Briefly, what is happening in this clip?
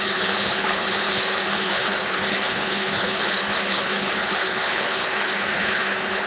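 Electric nail drill running steadily with a flat disc bit, sanding the edge of a nail: a constant low motor tone under a rasping grind.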